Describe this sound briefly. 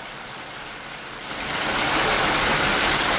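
Steady rain falling as an even, continuous hiss.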